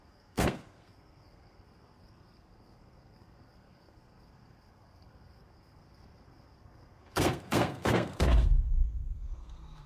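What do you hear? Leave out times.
Crickets chirping steadily.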